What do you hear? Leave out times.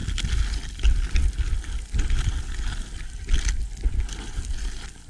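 Wind buffeting the microphone in uneven gusts, with the crunch and scrape of boots on loose scree and gravel as someone walks down a steep stony slope.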